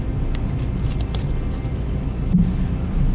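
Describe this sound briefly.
A trading-card pack wrapper being torn open and crinkled.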